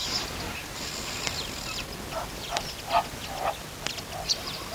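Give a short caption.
Many small birds chirping and calling together, with dense runs of short high chirps and scattered lower calls.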